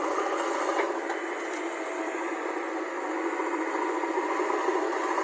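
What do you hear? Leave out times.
JCB 3DX backhoe loader's diesel engine running steadily under working load while its hydraulic arm digs and loads soil, with the level easing off briefly a few times.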